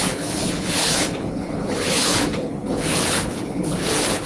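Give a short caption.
Chalkboard being wiped clean with a duster.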